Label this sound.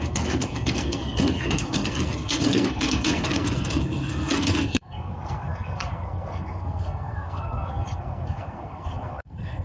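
bird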